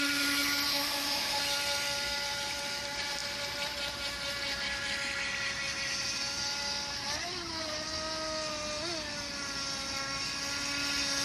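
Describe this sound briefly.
Electric motor and propeller of a Buddy Toys High Speed Boat 350 (FT007) radio-controlled speedboat, giving a steady high whine as it runs on the water.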